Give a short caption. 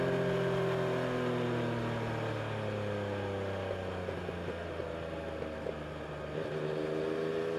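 Yamaha Tracer 900's three-cylinder engine heard from the rider's seat.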